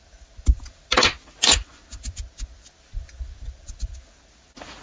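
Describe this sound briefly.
Fly-tying handling noises: fingers working deer belly hair and thread on a hook held in a vise.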